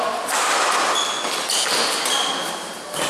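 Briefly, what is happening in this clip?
Badminton rally.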